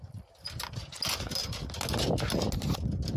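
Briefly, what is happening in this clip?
Knocks, clicks and clatter of someone climbing aboard a moored sailboat, hands and phone bumping against the aluminium mast and deck.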